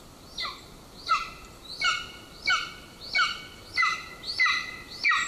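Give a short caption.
Young golden eagle calling.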